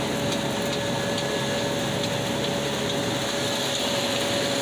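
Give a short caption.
An old black diesel engine (a 'Kala' Ruston-type) running steadily and driving a wheat grinding mill through a long flat belt, the mill grinding with a steady mechanical noise.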